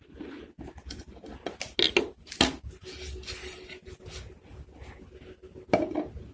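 Handling noise of a plastic toy Titanic model being turned about: scattered sharp clicks and knocks with light scraping. The loudest knocks come about one and a half and two and a half seconds in and again about five and a half seconds in.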